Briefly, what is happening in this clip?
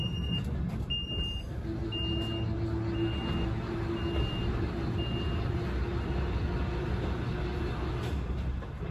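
Volk's Electric Railway car running with a steady low hum and rumble.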